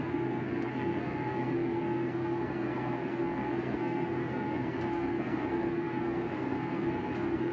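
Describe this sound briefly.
Steady cabin drone inside a Boeing 787-8 Dreamliner on the ground before takeoff: an even rushing hum carrying two constant tones, one low and one higher.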